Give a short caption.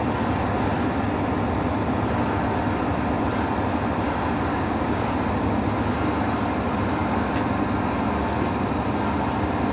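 Putzmeister truck-mounted concrete boom pump running steadily, its truck engine and hydraulics giving a loud, even machinery noise.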